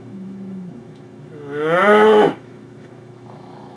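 A person's loud, drawn-out vocal noise, under a second long and rising in pitch, about halfway through. A faint low hum comes before it.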